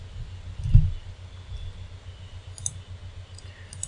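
A few faint clicks from a computer keyboard and mouse being worked, with a soft low thump about a second in, over quiet room noise.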